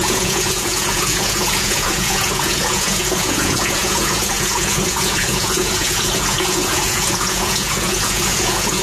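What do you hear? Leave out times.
Steady rushing of running water, even and unbroken throughout.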